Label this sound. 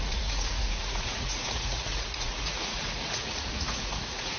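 ambience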